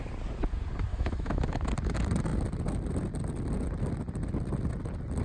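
Wind buffeting the microphone at the open window of a moving train, over the low rumble of the train running on the rails.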